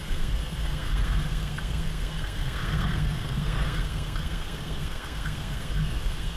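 Water lapping and splashing softly against a sea kayak's hull as paddles dip, a few soft splashes in the middle, over a low steady rumble.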